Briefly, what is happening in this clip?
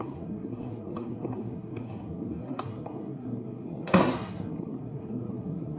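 Cooked pasta being scooped and tipped from a metal colander into a glass dish with a spatula: soft scraping and small clicks, with three sharper knocks of the utensils against the dishes.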